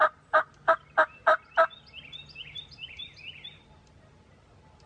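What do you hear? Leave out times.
Eastern wild turkeys yelping.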